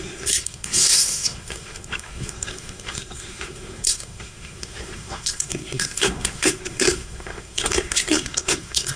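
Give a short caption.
Close-up eating of instant noodles: a metal fork clicking and scraping against the plate, chewing, and a few long noodle slurps at intervals.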